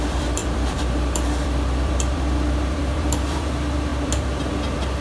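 Mouse-button clicks, about eight of them at irregular spacing, as icons are selected and dragged in the Macintosh Finder, over a steady low hum.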